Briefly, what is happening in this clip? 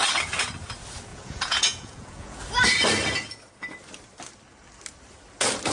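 Several sudden crashes and knocks, about five in all.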